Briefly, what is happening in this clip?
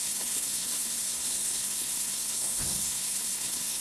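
Tap water running into a stainless steel sink while hands are lathered and rubbed under it.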